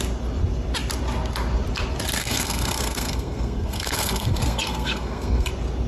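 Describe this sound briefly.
Zebra finches giving short chirping calls.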